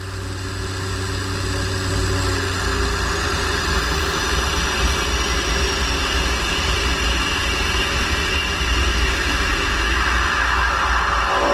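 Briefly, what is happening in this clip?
A single-engine propeller aircraft's engine and propeller running steadily as it rolls along the runway, with a thin high whine above a low rumble of wind on the microphone.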